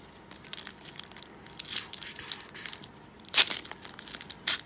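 Foil wrapper of a 2017 Chronicles baseball card pack crinkling and being torn open by hand, a stiff, tight pack, with a sharp rip about three and a half seconds in and another about a second later.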